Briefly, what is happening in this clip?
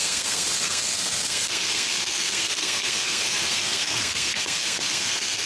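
Waterfall.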